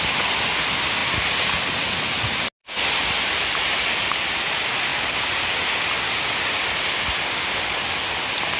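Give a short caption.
Heavy rain falling on the water of a fish pond, a steady even hiss of drops splashing on the surface.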